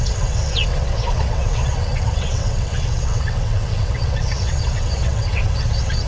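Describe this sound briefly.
White-faced whistling ducks giving short, high whistles now and then.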